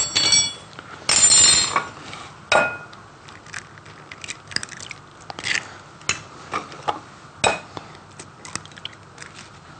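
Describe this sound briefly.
Eggs being cracked one after another on the rim of a glass bowl: sharp cracks and taps of shell with light clinks of glass, spaced out over the whole time.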